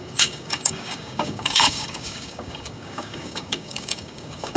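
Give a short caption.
Hand tools and metal fasteners clicking and clinking irregularly against a car radiator's fittings and brackets during removal of the radiator and cooling fan.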